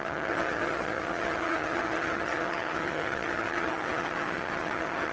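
A steady machine hum with a constant low tone and its overtone over a light hiss, broken by a couple of faint ticks.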